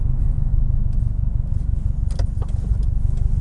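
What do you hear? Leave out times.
Steady low rumble of engine and road noise inside the cabin of a 2016 Subaru WRX STI, a turbocharged flat-four, while it is driving.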